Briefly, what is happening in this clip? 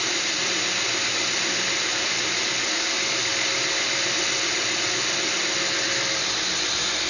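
A 2x72 belt grinder running a ceramic belt over a 4-inch contact wheel, hollow-grinding a steel straight-razor blank held in a jig: a steady hiss of belt on steel.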